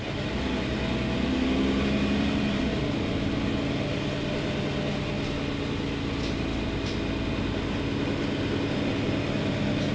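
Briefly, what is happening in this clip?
Mercedes-Benz Citaro city bus's diesel engine idling at a standstill, heard from behind.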